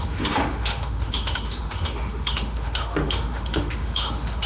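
Hand tools clicking and tapping on metal on an engine block, in irregular small clicks over a steady low hum.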